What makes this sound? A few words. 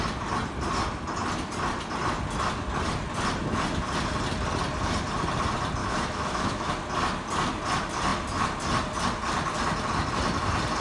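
tractor engine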